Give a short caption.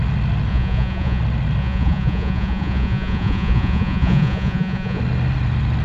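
Sport motorcycle engine idling steadily with a slight waver in pitch.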